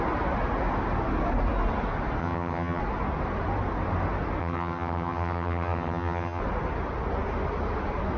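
Steady city-street traffic noise: an even rumble of passing road vehicles.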